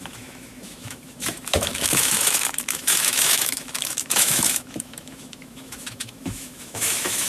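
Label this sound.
packaging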